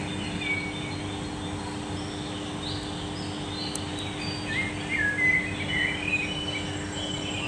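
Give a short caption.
Small birds chirping and trilling in the background, with short rising and falling calls and quick rattling trills, over a steady low hum.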